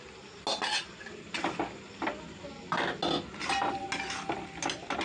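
Metal pot and spatula clinking, knocking and scraping against a metal kadai as boiled papaya cubes are tipped in and stirred into the masala. The clinks come irregularly, several close together in the middle.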